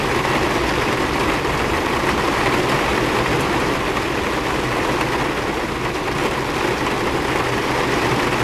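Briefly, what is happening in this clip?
Heavy rain falling on a car's roof and windshield, heard from inside the car as a steady, even rush of noise. A low steady hum runs underneath.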